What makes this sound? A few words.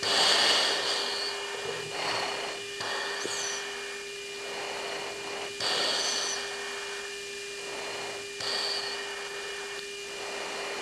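radio static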